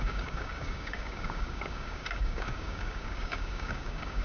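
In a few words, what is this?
boat paddles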